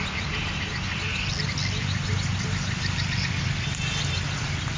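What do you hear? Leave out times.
Small birds chirping repeatedly over a steady low rumble.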